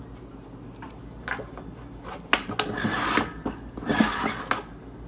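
Fiber cushion wad being torn apart by hand: a few light clicks, then two rasping tears, one about three seconds in and one about four seconds in.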